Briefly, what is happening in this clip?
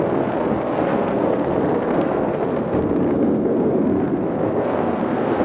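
Wind rushing over the onboard camera of a 3-metre Ka8b radio-controlled model glider in flight.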